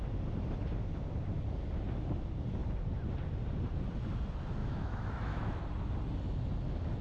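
Car driving, a steady low rumble of road noise with wind buffeting the microphone; a brief swell of higher hiss about five and a half seconds in.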